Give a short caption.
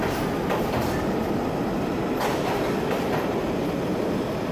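R46 subway train running through the station at speed without stopping: a loud rumble with repeated wheel clicks.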